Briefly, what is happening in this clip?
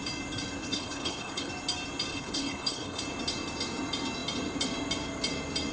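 CT Rail Hartford Line diesel push-pull train approaching the platform, its low rumble growing slightly as it nears. Over it a bell rings steadily with rapid, even strikes.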